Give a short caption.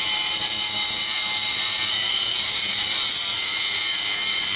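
Handheld angle grinder with a cutting disc cutting through a steel plate, a loud steady high-pitched hiss and whine.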